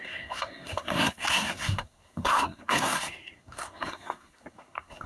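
Clear cellophane treat bag crinkling as it is handled, in short irregular bursts, followed by a few faint taps and ticks.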